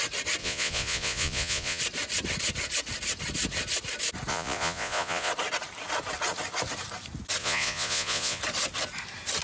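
Hand panel saw cutting through a dead wooden log in quick back-and-forth strokes, getting louder just before the sawing stops near the end.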